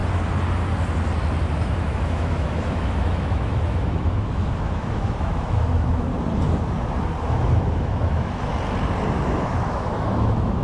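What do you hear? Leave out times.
Steady road traffic noise: a continuous low rumble of vehicles and tyres on the road.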